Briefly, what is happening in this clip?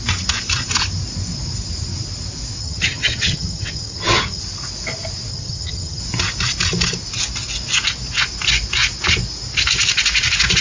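Paintbrush scrubbing and dabbing soapy water onto an aluminium engine crankcase.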